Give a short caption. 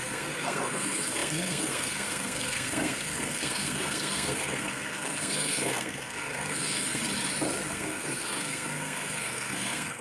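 Hand buffing machine, a rotary buffing wheel on a flexible drive shaft turned by an electric motor, running steadily while it scrubs the surface of a tread rubber strip to roughen and clean it so the rubber will bond to the tyre.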